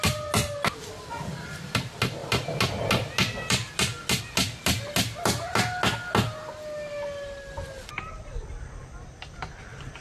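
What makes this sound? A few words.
hammer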